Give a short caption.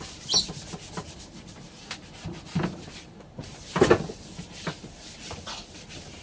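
Microfiber towel wiping all-purpose cleaner across a granite countertop: faint rubbing with a few soft bumps.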